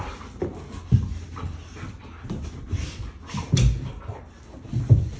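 A pitbull and a goldendoodle play-fighting: a run of short, low sounds and breaths from the dogs, the loudest about a second in and again near the end, with paws scuffling on carpet.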